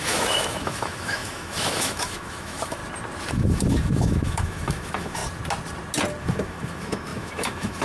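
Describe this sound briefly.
Scattered plastic and metal clicks and knocks of hands working the evaporative emissions (evap) canister back into place under a car.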